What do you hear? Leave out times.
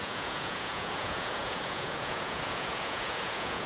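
Ocean surf churning through a narrow rocky channel: a steady, unbroken rush of white water with no separate wave crashes standing out.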